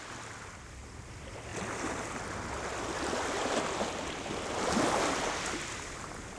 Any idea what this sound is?
Soundscapes > Nature
250814 212123 PH Masasa beach at night binaural
Masasa Beach at night (binaural, please use headset for 3D effects). I made this binaural recording at night, on a beautiful sand beach called Masasa beach, located in the south of Tingloy island, in Batangas province, Philippines. One can hear waves and wavelets lapping the sand, and a cricket. Recorded in August 2025 with a Zoom H5studio and Ohrwurm 3D binaural microphones. Fade in/out and high pass filter at 60Hz -6dB/oct applied in Audacity. (If you want to use this sound as a mono audio file, you may have to delete one channel to avoid phase issues).